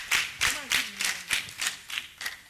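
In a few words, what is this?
clapping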